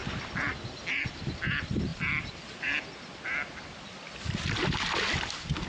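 A duck quacking, a run of about seven quacks at roughly two a second. Near the end comes a rush of splashing noise as the landing net goes into the water.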